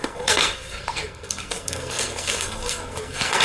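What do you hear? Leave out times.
Trading card pack wrappers crinkling and cards being handled.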